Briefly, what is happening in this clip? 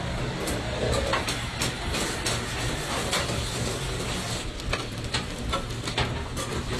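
Food-stall ambience: a steady low hum under a noisy background, with scattered clicks and knocks throughout.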